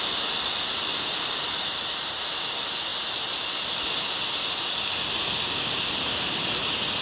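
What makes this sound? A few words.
cordless drill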